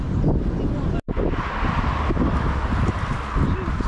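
Wind buffeting the microphone: a loud, rough low rumble, broken by a split-second cut to silence about a second in, after which a hissing noise joins it.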